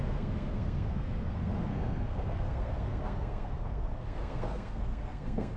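Vehicle driving up a gravel road: a steady low rumble of engine and tyres on gravel, with one brief knock about five and a half seconds in.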